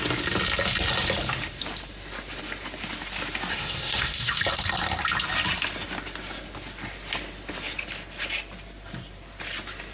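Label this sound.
water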